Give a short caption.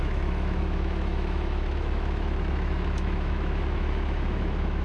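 1961 Massey Ferguson 65's 3.3-litre four-cylinder diesel engine running steadily.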